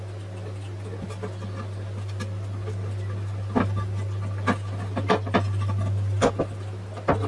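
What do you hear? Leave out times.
Small screwdriver picking and scraping old sealant out of the grooves of an aluminium camshaft oil seal retainer, metal on metal in irregular sharp scratches and clicks. A steady low hum runs underneath.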